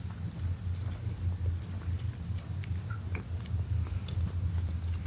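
A cat eating wet cat food from a stainless steel bowl: soft chewing and licking, heard as many small wet clicks. A steady low hum runs underneath.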